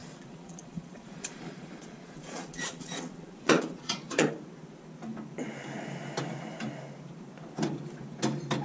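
Irregular metallic clicks and knocks from hand work inside a gas boiler's burner compartment, with tools and sheet-metal parts handled among the burner tubes.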